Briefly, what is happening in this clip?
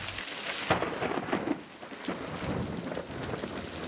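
Monsoon thunderstorm: steady rain.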